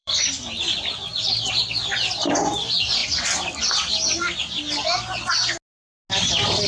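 Chickens clucking and chirping, many short high calls one after another. The sound drops out completely for about half a second near six seconds in.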